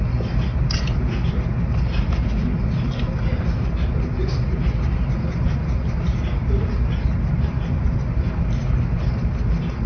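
Pencil strokes scratching on watercolour paper: many light, short scratches in quick succession over a low steady hum.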